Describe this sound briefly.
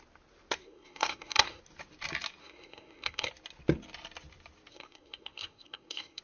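Irregular clicks, taps and light knocks of metal and plastic parts being handled as an airsoft gun's metal gearbox is worked free of its receiver and set down on a mat.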